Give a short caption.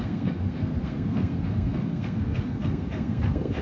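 Victorian Railways R class steam locomotive R761 running ahead of the train, its exhaust beats coming rapidly and evenly over the rumble and clatter of the carriage on the rails, heard through an open carriage window.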